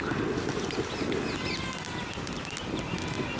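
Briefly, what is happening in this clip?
Cumin seeds frying in hot oil in an iron kadai.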